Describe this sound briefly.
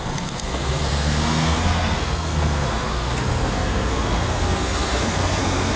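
Wind noise rumbling on a moving bicycle camera's microphone, mixed with road traffic.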